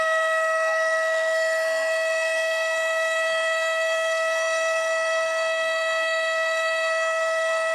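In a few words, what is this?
civil defense siren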